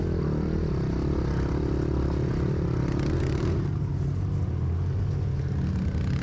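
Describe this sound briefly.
Pit bike engines running at low revs.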